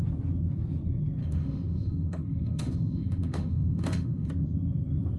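Light, irregular clicks and taps of hands working a Brother Luminaire sewing machine's power switch and automatic threading button as it is switched off and restarted, over a steady low hum.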